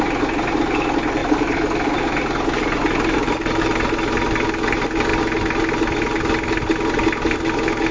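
Mitsubishi Adventure engine idling steadily, left running for ten minutes after a radiator repair to bleed air pockets out of the freshly refilled cooling system.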